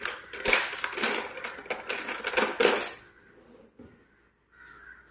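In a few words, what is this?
dishes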